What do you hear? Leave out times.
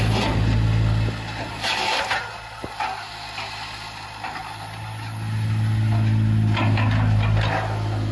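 Kubota U25-3 mini excavator's three-cylinder Kubota diesel engine running, its note rising and falling several times as the boom and arm are worked, with scattered sharp clanks.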